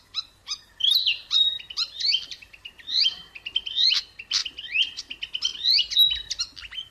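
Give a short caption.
Sikatan emas, a small Ficedula flycatcher, singing.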